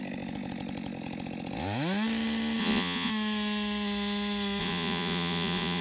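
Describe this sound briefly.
Stihl MS 462 single-cylinder two-stroke chainsaw running at full throttle, cutting rounds from a log.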